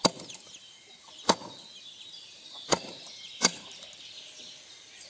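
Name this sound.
hatchet and hammer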